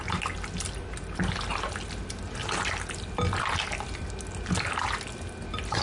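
A bare hand squishing and turning chunks of raw goat meat in a wet blended-herb seasoning paste in a glass bowl, giving irregular wet squelches about once a second.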